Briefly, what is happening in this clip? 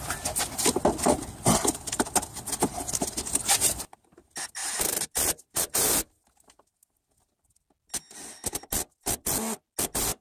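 Hands and a tool working a rubber fuel filler hose onto the tank neck and tightening its worm-gear hose clamp.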